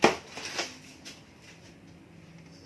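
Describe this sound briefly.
A package in brown paper being opened with scissors: a run of sharp crackles and snips.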